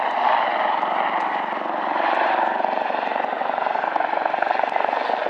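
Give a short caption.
Royal Navy Lynx helicopter in a display flypast.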